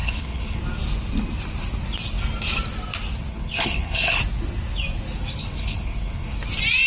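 A country (desi) rooster, held upside down by its legs, squawks loudly near the end in one harsh pitched call. Before it come a few light knocks and short rustles.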